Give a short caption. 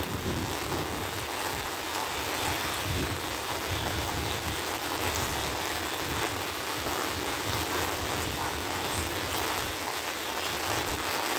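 Steady rain falling on a wet road, a constant hiss, with gusts of wind buffeting the microphone now and then.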